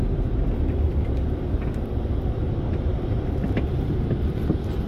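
Low, steady rumble of engine and running gear inside the cabin of a Marcopolo Paradiso G7 1800 DD double-decker coach on a Mercedes-Benz O-500RSD chassis as it moves slowly, with a few faint rattling clicks.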